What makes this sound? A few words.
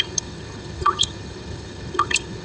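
dripping tap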